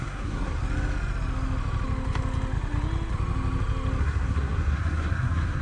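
Honda Rebel 1100's 1084 cc parallel-twin engine and exhaust pulling at low road speed as the bike gathers pace, the engine note rising, dipping about halfway through, then rising again.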